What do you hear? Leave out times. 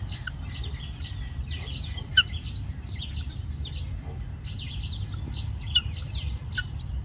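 Helmeted guineafowl keets peeping continuously in a dense stream of short, high chirps, with a few sharp clicks and a low background rumble.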